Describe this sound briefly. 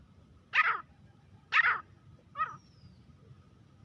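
Grey francolin calling.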